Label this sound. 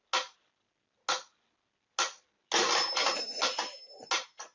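metronome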